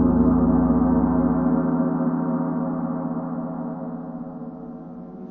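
Struck metal percussion in a contemporary percussion piece: one deep, gong-like ringing note with many overtones, struck at the start, hangs and slowly fades over several seconds.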